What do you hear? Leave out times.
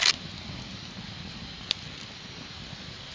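Wood campfire crackling over a low steady rumble.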